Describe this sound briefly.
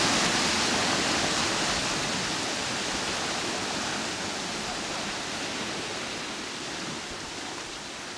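Sea waves surging into a narrow rocky gully, a continuous rush of churning surf.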